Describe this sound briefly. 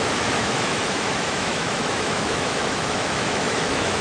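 Ocean surf making a steady, unbroken rushing noise as waves break along the reef.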